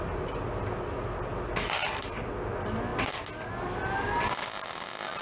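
Electric welding arc struck three times in short bursts while tacking a patch onto a thin steel exhaust pipe, the last about a second long; the welder puts the uneven arc down to a poor ground connection.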